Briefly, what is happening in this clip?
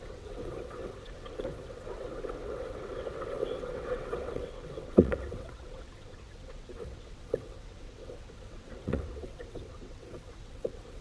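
Paddling a small boat on a river: the paddle swishes and splashes through the water in recurring strokes, with a few sharp knocks now and then.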